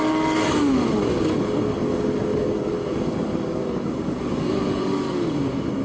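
Motorcycle engine running at highway speed, with wind rushing over the helmet microphone. The engine note drops about half a second in as the throttle is rolled off, then runs steadily and slowly gets quieter, dipping again near the end.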